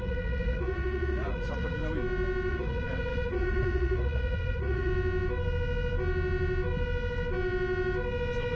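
Fire engine's two-tone siren, switching between a low and a high note about every two-thirds of a second, heard from inside the cab over the steady rumble of the engine and road.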